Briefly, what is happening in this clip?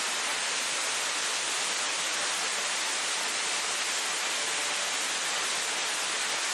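Twin turboprop engines of a C-2A Greyhound running close by, a loud, steady rushing noise of engines and prop wash.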